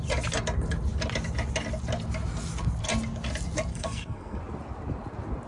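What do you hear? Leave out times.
Scattered light metallic clicks and taps as an alloy wheel is hung back on a car's hub and its lug bolts are started by hand, over a low steady hum.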